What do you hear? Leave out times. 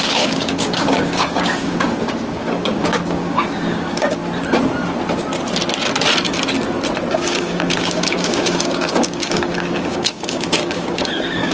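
Wrapping paper rustling and crinkling as it is folded and smoothed by hand around a canvas.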